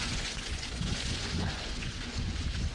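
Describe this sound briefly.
Mountain bike rolling fast down a muddy, rutted dirt track: wind buffeting the microphone, with tyres churning through wet mud and small knocks from the bike over the ruts.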